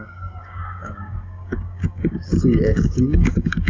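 Computer keyboard keys clicking as a short phrase is typed, a run of quick keystrokes in the second half, with voices talking over it and a steady low hum underneath.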